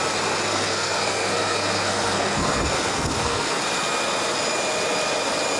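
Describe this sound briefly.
Bosch canister vacuum cleaner running steadily: a continuous rushing noise with a high whine over it.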